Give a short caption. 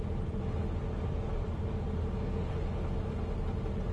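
Semi truck's engine running steadily while driving, a constant low drone with a steady hum, mixed with road noise.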